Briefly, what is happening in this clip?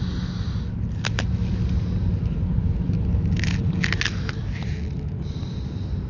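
Plastic water bottle with partly frozen water being handled and turned, the plastic giving a few short crinkles and crackles. A steady low rumble runs underneath.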